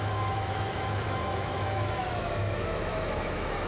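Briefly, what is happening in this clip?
Large mining haul trucks running, a steady engine note with a high whine over it.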